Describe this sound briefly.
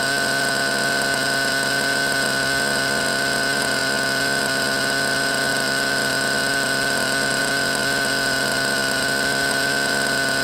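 Nitro (glow-plug) engine of a 1/8-scale RC buggy idling steadily on the stand.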